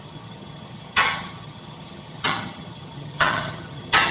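Metal striking metal during a prison food round: four sharp clangs, each ringing briefly, the last two close together.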